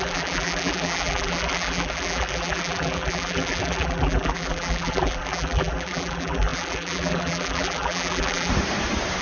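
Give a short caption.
Hurricane eyewall wind and heavy driving rain, a steady roar, with gusts buffeting the microphone.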